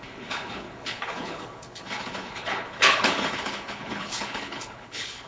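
Cloth rubbing polish over a barbecue grill's stainless steel lid in repeated back-and-forth swishing strokes, with a sharper knock about halfway through.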